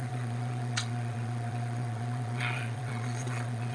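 Steady low hum with a fainter higher tone above it. A few faint light clicks sound over it, one about a second in and more near the end.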